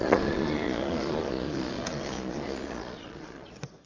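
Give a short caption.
Distant jet airliner passing overhead: a steady low rumble of its engines that slowly fades away, with a few faint high bird chirps.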